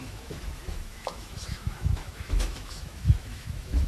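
Irregular soft thumps and light clicks of handling and movement noise as small gift boxes are handled and people shift about near a stage microphone. The loudest thump comes a little past three seconds in.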